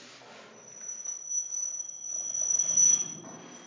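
A small object rubbed across a sheet-metal panel sets up a high, steady squeal with several pitches at once. It swells to its loudest about two and a half seconds in and then dies away, after a short rasp near the start.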